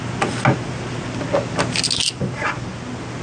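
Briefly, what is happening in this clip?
Small metal tools and a pen being handled on a wooden desk: scattered light clicks and knocks.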